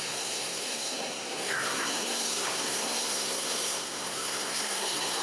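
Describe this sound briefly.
Steady outdoor background hiss with a few faint clicks and no clear animal calls.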